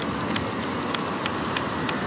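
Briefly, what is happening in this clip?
Steady roadway traffic noise.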